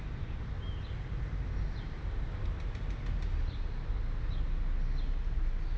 all the mornings of the ... - jun 2 2013 sunday 08:46